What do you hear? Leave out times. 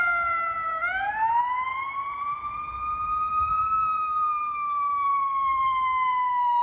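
Fire department battalion chief's SUV siren wailing.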